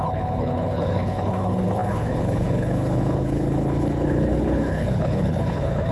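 Touring motorcycle's engine running while the bike rides along a winding road; about halfway through the revs climb for a couple of seconds, then drop away suddenly, as at a gear change or the throttle closing.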